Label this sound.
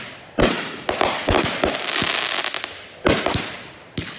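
fireworks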